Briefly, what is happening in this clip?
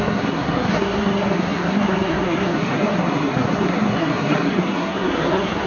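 Diesel locomotive engine running steadily as the locomotive rolls slowly over the station points.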